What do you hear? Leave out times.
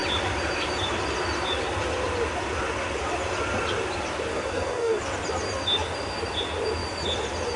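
An SM42 diesel shunting locomotive's eight-cylinder engine running in a steady low drone as it moves away light engine. Over it, birds are calling: a low repeated cooing and series of short high chirps.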